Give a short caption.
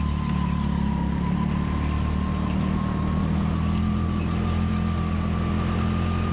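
Racing kart engine heard onboard at speed, its pitch dipping and climbing again several times as the kart slows for and powers out of successive corners.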